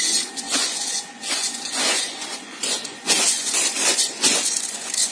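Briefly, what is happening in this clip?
Dry uncooked basmati rice grains rustling and pattering as a hand sweeps and pushes them across a tray while picking them over for stones.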